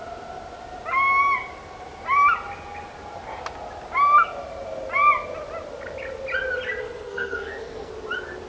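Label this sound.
eagle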